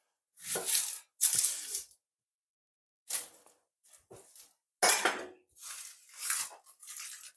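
Kitchen knife slicing through a raw onion onto a bamboo cutting board: a series of short, crisp crunching cuts at irregular intervals. Near the end the onion slices are broken apart by hand.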